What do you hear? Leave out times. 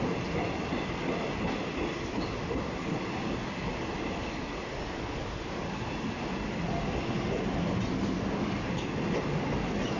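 Passenger train coaches rolling past close by, with a steady rumble and rattle of wheels on the rails.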